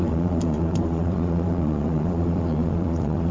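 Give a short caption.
Steady cabin noise inside a Boeing 737 airliner in descent.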